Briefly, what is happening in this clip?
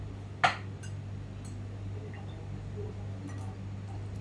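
Kitchen dishes and utensils clinking.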